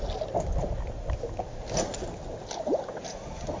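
Wind buffeting the microphone over small waves slapping against a boat's hull, a steady low rumble with a few light clicks scattered through it.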